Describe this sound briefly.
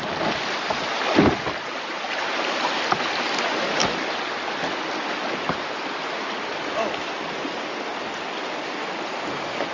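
Creek water rushing through a shallow riffle and splashing around a person wading and towing a kayak by a rope, with a few short knocks along the way.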